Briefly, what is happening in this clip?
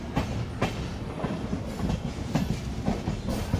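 Coaches of an Indian Railways passenger express passing close by: a steady rumble with many clicks of the wheels over rail joints.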